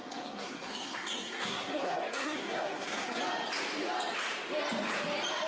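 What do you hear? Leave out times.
A basketball bouncing on a hardwood gym floor during play, with repeated sharp thuds, sneakers squeaking, and crowd voices shouting over the play.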